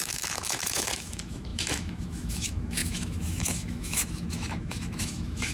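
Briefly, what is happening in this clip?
The foil wrapper of a Magic.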